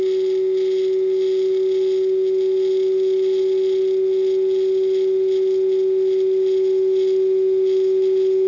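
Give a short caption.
A steady, unchanging hum on one pitch, with a fainter lower tone beneath it and a thin high whine above.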